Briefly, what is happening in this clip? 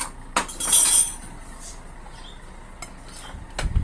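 Spoons and ceramic plates clinking and scraping on a table in a few short knocks.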